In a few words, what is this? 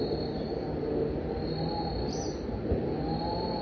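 insect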